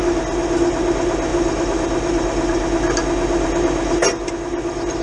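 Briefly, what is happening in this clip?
Farm tractor's diesel engine idling steadily.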